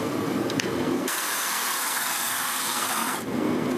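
Makita cordless chainsaw running, its chain spinning on the bar during a test run. About a second in, the sound turns to a higher, hissier whir for roughly two seconds, then settles back.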